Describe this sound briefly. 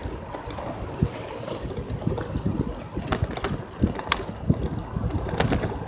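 Wind buffeting the microphone and a steady road rumble from a bicycle riding over asphalt, with a few sharp clicks and rattles scattered through it.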